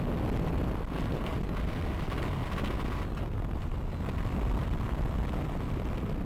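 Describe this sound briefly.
Supercharged Studebaker 289 V8 (McCulloch supercharger) running hard at racing speed, heard from the open cockpit with wind noise on the microphone.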